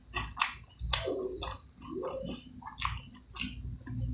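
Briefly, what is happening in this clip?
Close-miked chewing of fried rice and chicken eaten by hand: a steady run of sharp, wet mouth clicks and smacks.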